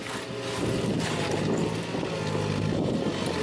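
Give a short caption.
Gloved hands raking and scraping through ash and broken glass on the floor of a burnt car shell.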